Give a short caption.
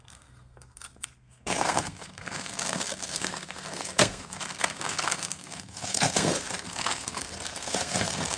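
Packaging crinkling and rustling as plastic bags and a padded paper mailer are handled and rummaged through.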